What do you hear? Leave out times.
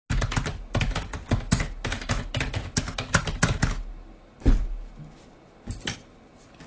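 Typing on a Microsoft membrane keyboard.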